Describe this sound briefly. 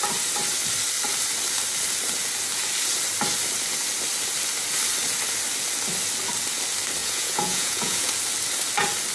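Diced onions sizzling in hot olive oil in a sauté pan as they brown. A wooden spatula stirs them and scrapes the pan, with a few sharp clicks against the pan.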